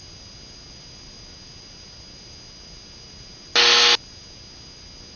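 Steady faint hiss with thin, high-pitched steady whines, and a single short buzzing beep about three and a half seconds in.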